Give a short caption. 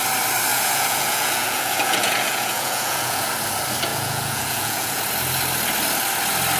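Kobelco hydraulic excavator's diesel engine running steadily as it works, with a dump truck's engine idling, and several short sudden crashes as loads of soil and rocks drop into the truck's bed.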